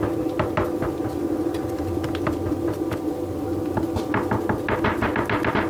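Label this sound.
dough crimping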